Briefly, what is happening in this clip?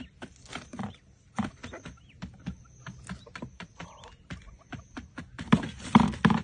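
Quail pecking and scratching at the dirt and the cardboard trap: quick irregular clicks and rustles in bunches.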